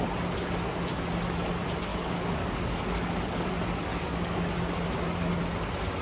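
Steady rain falling onto a wet concrete patio, an even hiss that does not let up. A faint, steady low hum runs beneath it.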